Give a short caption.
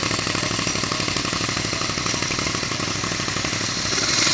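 Motorcycle engine running at low revs while the bike rolls slowly, its note rising and falling gently with small throttle changes.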